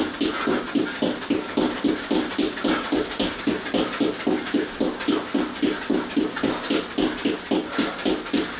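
Feet landing on an exercise mat during fast high knees in place, a steady thud about four times a second.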